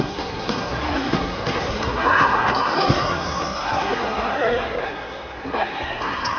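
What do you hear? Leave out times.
Futsal being played in an echoing sports hall: players calling out across the court, with thuds of the ball being kicked and bouncing on the floor.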